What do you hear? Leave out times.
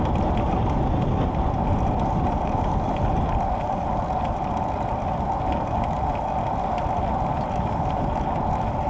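Bicycle riding along a smooth asphalt cycle path, heard from a camera mounted on the bike: steady wind noise on the microphone and road rumble, with a constant mid-pitched hum over it.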